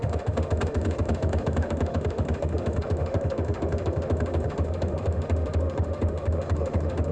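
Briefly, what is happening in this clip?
Computerized sewing machine running a straight stitch through fabric, with a steady rapid rattle and motor hum.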